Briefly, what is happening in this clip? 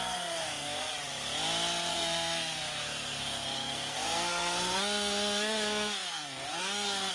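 Two-stroke carving chainsaw running at high revs, cutting lines into wood. The engine's pitch holds steady.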